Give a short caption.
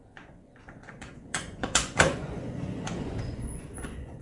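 Plastic casing of a quartz room heater handled and screwed back together: scattered knocks and clicks of plastic and a screwdriver.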